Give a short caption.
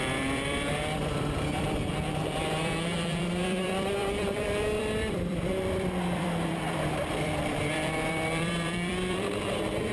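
BMB KF2 125 cc two-stroke kart engine at race pace through a lap. Its pitch drops several times as it slows for corners and climbs again as it pulls back out of them.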